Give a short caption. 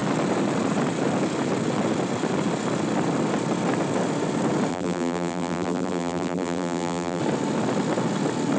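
Steady rush of wind on the microphone over the drone of a vehicle engine, recorded from a vehicle moving along a road.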